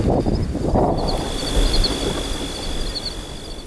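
Outdoor field ambience: an irregular low rustle of noise, louder in the first second, under a thin steady high tone and faint short chirps, all fading out at the end.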